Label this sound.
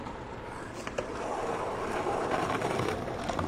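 skateboard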